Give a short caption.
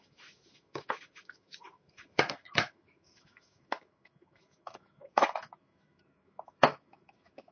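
Clear hard-plastic packaging crackling and clicking in the hands as the box is handled and opened, with tape tabs being pulled off it: a string of sharp, irregular clicks and crinkles.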